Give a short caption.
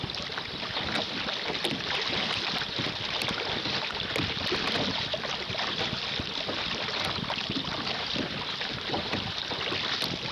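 Water rushing and splashing against the bow of a canoe moving through choppy sea: a steady wash with many irregular small splashes, plus wind buffeting the microphone.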